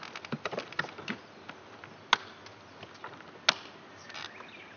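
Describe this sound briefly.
Scattered clicks, knocks and short rustles as a van's rooftop tent is folded down and closed by hand.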